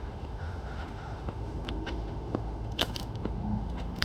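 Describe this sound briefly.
Footsteps crunching on dry leaf litter and a sandy path, heard as irregular sharp crackles and clicks over a low, steady rumble.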